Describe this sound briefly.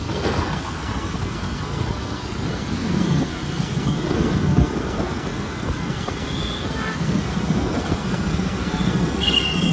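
City road traffic heard from a moving car: continuous engine and tyre noise.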